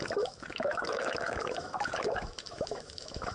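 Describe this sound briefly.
Water sloshing and gurgling around a camera held just under the sea's surface, in irregular surges.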